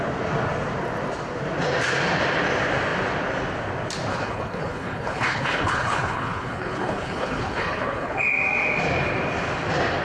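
Indoor ice rink ambience during a stoppage: a steady hall hum with scattered knocks and clacks of sticks and pucks. The loudest knock, echoing in the hall, comes about two seconds in. A brief steady high tone comes near the end.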